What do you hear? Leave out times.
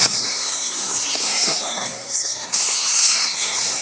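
Rocket fireworks strapped to a ceiling fan's blades firing together: a dense, steady hiss with scattered sharp pops.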